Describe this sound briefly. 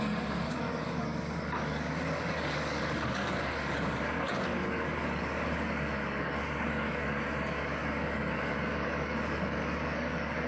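Diesel engine and hydraulics of a JCB JS 215 tracked excavator working steadily while loading a tipper truck. Sharp clunks come as earth and clods drop into the truck's steel body.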